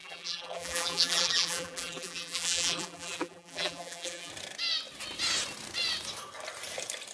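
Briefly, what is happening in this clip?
Zebra finches bathing: water splashing and wing fluttering in the bath boxes, mixed with repeated short, nasal zebra finch calls.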